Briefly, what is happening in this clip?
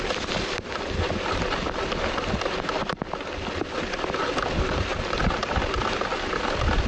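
Rain pattering on a 360 action camera as a mountain bike rolls down wet dirt singletrack, with many sharp ticks and knocks from the bike over the trail.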